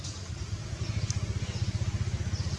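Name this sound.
engine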